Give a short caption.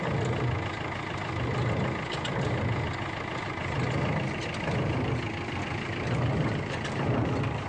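David Brown Albion square baler running empty, driven by a tractor, with the tractor engine running steadily underneath.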